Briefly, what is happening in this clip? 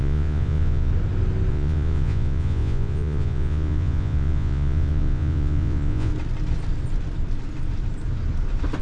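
Double-decker bus heard from the upper deck while under way: a steady low engine and road rumble.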